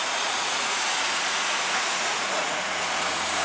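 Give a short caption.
Steady city traffic noise with a constant low hum underneath.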